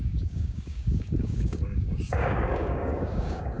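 A distant gunshot about halfway through, its report rolling away and fading over a second and a half. It sounds like a small shotgun fired with a game load.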